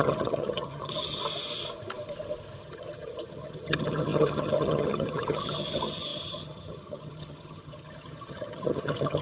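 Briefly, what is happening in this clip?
Scuba diver breathing through a regulator underwater.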